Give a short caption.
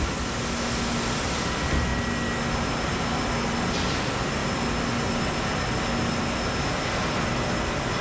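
Steady din of a machine shop floor with automated CNC lathes running.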